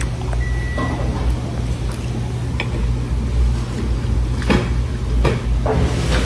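Steady low room hum with a handful of short, soft clicks and knocks from eating sushi with chopsticks.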